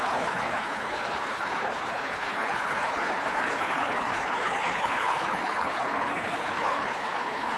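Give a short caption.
City street traffic: a steady wash of car and road noise that swells several times as vehicles pass.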